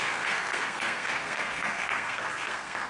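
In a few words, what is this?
applause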